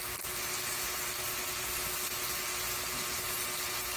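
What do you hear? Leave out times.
Chicharon sisig sizzling on a hot sizzling plate, a soft even hiss over a faint steady hum.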